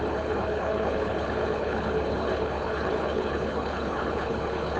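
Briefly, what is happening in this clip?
Sportcopter II gyroplane's engine and propeller running steadily at low power.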